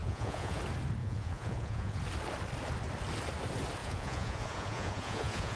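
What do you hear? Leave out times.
Small wind-driven lake waves breaking and washing up over a sandy shore in repeated swells of hiss, over a steady low wind rumble on the microphone.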